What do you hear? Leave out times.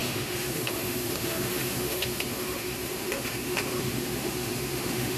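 Red spice paste sizzling as it fries in oil in a wok, with a spatula stirring and scraping across the pan in scattered clicks.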